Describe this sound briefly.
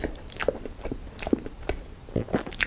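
Close-up mouth sounds of eating cream cake: chewing and lip smacks as a dense run of short, wet clicks, louder in clusters.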